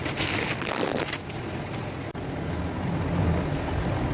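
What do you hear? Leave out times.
Water boiling in an aluminium cooking pot.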